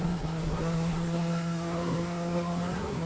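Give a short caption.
Mercury outboard motor running at steady high revs, its prop churning up mud and water in the shallows.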